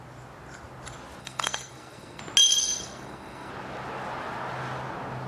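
Small steel parts of a spare-wheel winch being handled and set down on a concrete floor: a few light clicks, then one loud ringing metal clink nearly two and a half seconds in.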